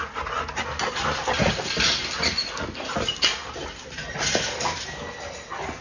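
Excited dog vocalizing at a wire-mesh kennel gate, mixed with metallic rattles and clicks of the gate, with a sharp clank about three and a half seconds in as the latch is worked.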